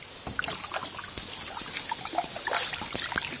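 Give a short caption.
A canoe sitting quietly on still water.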